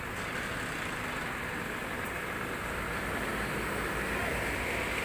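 Intercity coach pulling away and driving close past, its engine running with a low rumble that grows louder as it nears.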